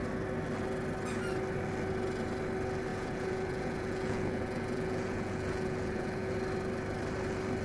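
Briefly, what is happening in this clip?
Steady hum and hiss of a kitchen appliance running under a pot of steaming fish, with one constant mid-pitched tone.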